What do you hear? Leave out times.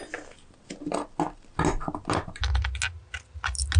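Small metal lock parts clicking and clinking against each other and the metal lock case as an antique door lock is reassembled by hand, with dull knocks on the workbench.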